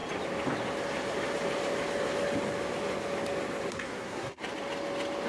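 Diesel locomotive running steadily, the MLW FPA-4 heard from up on its roof: an even mechanical rumble with a steady whine over it. The sound drops out for an instant about four seconds in.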